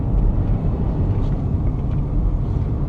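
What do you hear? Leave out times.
Interior driving noise of a Volkswagen Touareg 2.5 R5 TDI, its five-cylinder turbodiesel engine and the tyres on the road making a steady low rumble heard inside the cabin.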